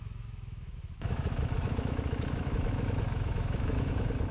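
KTM 300 EXC TPI two-stroke dirt bike engine running under way on a trail, with wind hiss. The engine sound jumps abruptly louder about a second in.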